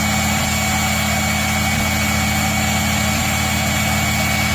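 Tevo Tarantula 3D printer running a print: a steady mechanical hum from its stepper motors and hotend cooling fan, with a thin high whine over it. The sound breaks off briefly near the end.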